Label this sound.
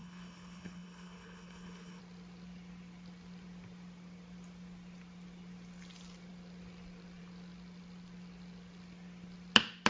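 hum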